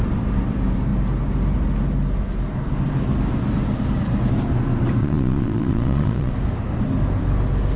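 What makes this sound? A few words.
truck engine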